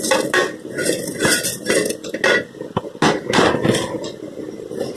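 Brass plate clinking and knocking against a steel mixer-grinder jar as sesame seeds are tipped and tapped off into it. The sound is a string of short, irregular metallic clinks.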